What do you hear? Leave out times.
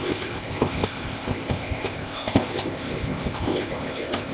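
Nilgiri Mountain Railway train under way on its metre-gauge track: a steady running rumble with scattered clicks and knocks of the wheels over the rails.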